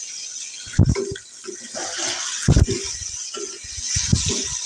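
Wooden spatula stirring par-boiled potato pieces through a sizzling masala in a nonstick wok: scraping and small clicks against the pan, with three louder knocks, over a light sizzle.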